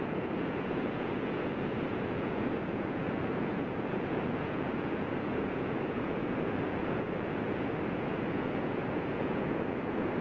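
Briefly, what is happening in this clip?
Whitewater of the Waikato River surging through the narrow rock chute of Huka Falls: a steady, unbroken rush of fast water.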